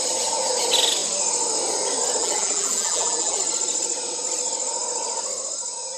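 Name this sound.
insects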